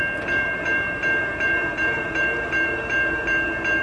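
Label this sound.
crossing bell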